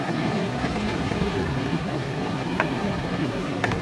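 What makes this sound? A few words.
vehicle engine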